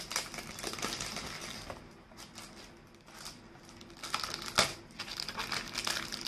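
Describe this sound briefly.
Clear cellophane wrapping being torn and peeled off a perfume box by hand, crinkling and crackling.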